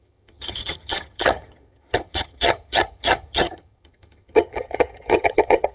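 A spade (paddle) bit scraping through the plastic back of an electrical box in a series of short rasping strokes, run slowly in reverse so as not to crack the plastic. About four and a half seconds in, this gives way to denser rubbing and scraping as wires are pushed through a hole in brick.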